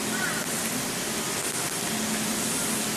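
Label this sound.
ambient noise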